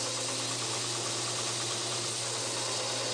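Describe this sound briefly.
2x72 belt grinder running steadily.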